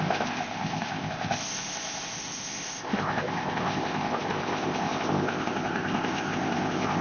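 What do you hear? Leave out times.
Passengers' voices over the steady running noise of a miniature railway train carrying riders.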